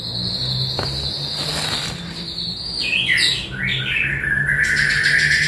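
Songbirds singing: a long, steady, high whistled note, a warbling downward phrase about two and a half seconds in, then a lower held whistle.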